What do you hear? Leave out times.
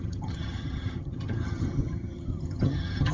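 Small boat's motor running steadily at low speed, a low, even hum, with a few knocks from the boat.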